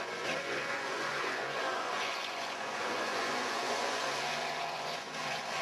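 A pack of outlaw dirt kart engines running hard together, several pitches rising and falling as the karts race past.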